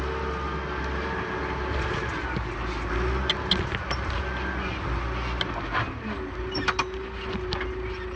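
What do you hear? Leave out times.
John Deere 310E backhoe's diesel engine running steadily under working load. A steady whine over it dips and recovers in pitch several times, with occasional sharp knocks and clanks.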